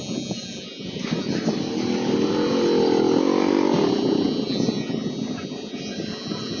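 Electric hair clipper buzzing as it trims a fade against a comb, while a passing vehicle engine grows louder to a peak about three and a half seconds in and then fades away.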